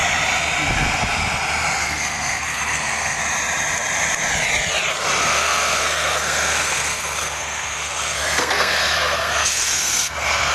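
Oxy-fuel cutting torch hissing steadily as it works 20 mm steel plate, with a low steady hum underneath.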